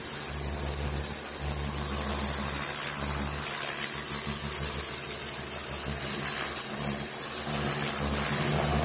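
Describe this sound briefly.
Sun Joe electric pressure washer running: a steady motor and pump hum under the hiss of the high-pressure spray as it strikes the tire, wheel and door panel.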